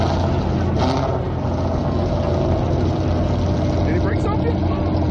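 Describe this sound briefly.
Drag-race cars idling at the starting line.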